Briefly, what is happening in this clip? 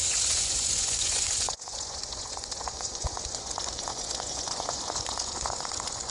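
Ham slices sizzling in a frying pan with a loud, steady hiss.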